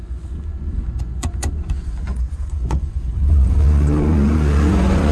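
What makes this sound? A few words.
truck engine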